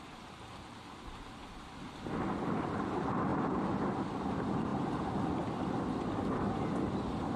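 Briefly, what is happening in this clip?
Thunderstorm: rolling thunder over steady rain.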